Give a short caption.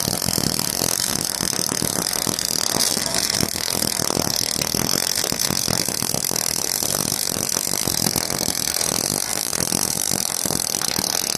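Semi-automatic wire-fed arc welding: the welding arc crackles and sizzles steadily and without a break as the torch lays a weld bead on steel plate.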